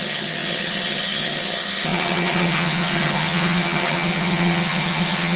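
Handheld belt sander running across pine boards. About two seconds in, it gives way abruptly to a random orbital sander running on the same boards with a steady low hum.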